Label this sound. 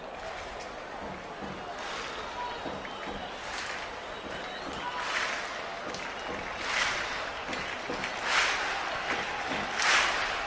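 crowd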